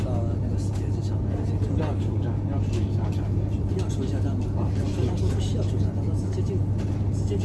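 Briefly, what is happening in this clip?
Steady low hum and rumble of a moving passenger vehicle heard from inside the cabin, with passengers talking faintly in the background.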